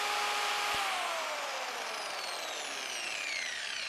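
Electric rotary car polisher's motor whining steadily at full speed. About a second in there is a click as it is switched off, and the whine falls steadily in pitch as the motor and pad coast down.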